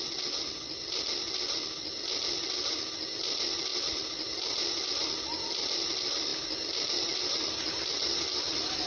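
RailKing battery toy train running along its plastic track, a steady mechanical rattle of fast clicks from its small motor, gears and wheels.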